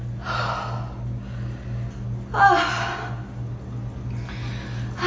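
A woman's breathy sighs of relief, three of them about two seconds apart, as she gets to scratch an intense itch.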